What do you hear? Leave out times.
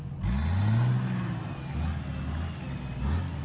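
Off-road 4x4 winch truck engine revving up and down unevenly as it works.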